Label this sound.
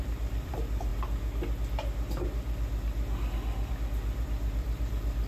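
sauce bottle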